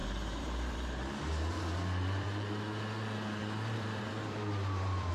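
2001 Yamaha Vino's small two-stroke scooter engine, freshly started on a rebuilt carburetor, given some throttle. About a second and a half in the revs rise to a higher, steady speed and hold there, easing off near the end.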